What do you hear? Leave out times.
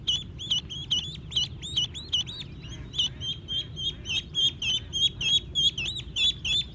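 A flock of ducklings peeping.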